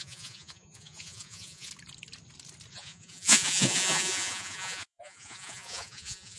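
Shallow water trickling and sloshing around a man handling an old truck tyre, then a loud splash about three and a half seconds in as the tyre hits the water, lasting a second or so before it stops suddenly.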